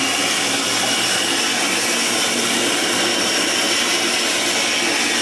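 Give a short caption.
Toilet flushing: a steady, loud rush of water into the bowl that cuts off suddenly.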